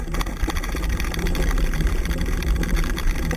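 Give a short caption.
Dryland dog scooter rolling fast over a dirt trail: a steady, loud rumble and rattle from the wheels and frame, mixed with wind noise on the handlebar-mounted microphone.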